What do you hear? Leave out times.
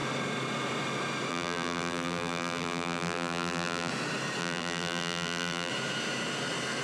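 Steady jet turbine noise with a whine of several high tones.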